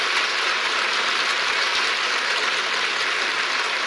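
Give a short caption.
Audience applauding.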